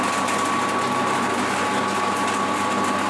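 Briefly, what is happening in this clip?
A steady mechanical hum with a high, even whine, and faint scattered clicks.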